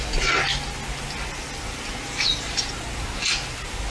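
A few faint, scattered rustles and clicks of handling, with a faint low hum during the first two seconds.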